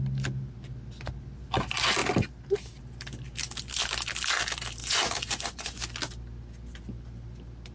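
Foil wrapper of an O-Pee-Chee Platinum hockey card pack being torn open and crinkled by hand, in a short burst about one and a half seconds in and a longer, louder stretch from about four to almost six and a half seconds in.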